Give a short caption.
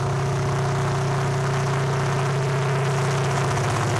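Diesel-electric locomotives hauling a loaded coal train, their engines running under power as a deep, steady drone.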